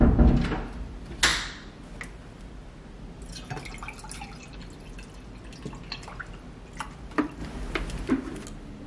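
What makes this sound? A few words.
water pouring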